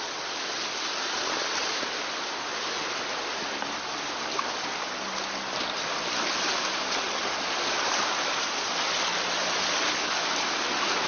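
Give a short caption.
Sea surf washing on the shore, with some wind on the microphone.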